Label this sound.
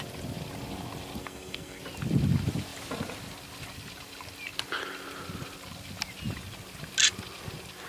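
ambience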